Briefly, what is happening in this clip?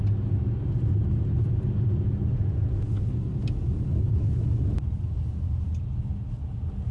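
Road noise inside a moving car's cabin at highway speed.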